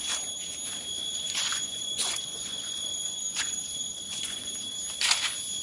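Cicadas singing a steady, high-pitched whine, with irregular short rustles of footsteps on a dirt forest path.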